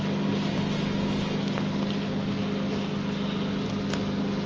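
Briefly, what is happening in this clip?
A steady low mechanical hum, like an appliance motor running, with a few faint ticks here and there.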